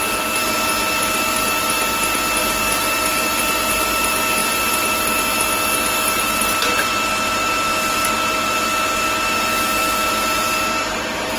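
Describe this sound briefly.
Pulsed TIG arc welding stainless steel on a turning rotary table: a steady high-pitched hum over a steady hiss.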